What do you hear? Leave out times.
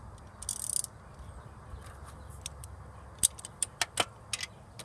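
Ratchet and socket working the distributor hold-down clamp bolt on a Chevy 350 small-block, snugging it up.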